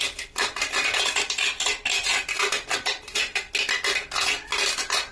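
A thin rod scraping and grinding around the rim of a hole cut in an unglazed clay pot, in quick repeated strokes, smoothing the rough edge.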